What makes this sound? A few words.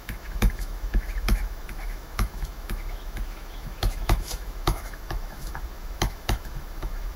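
stylus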